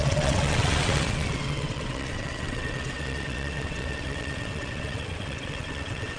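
V-twin cruiser motorcycle engine pulling away from a stop, louder for the first second or so, then running steadily at low speed.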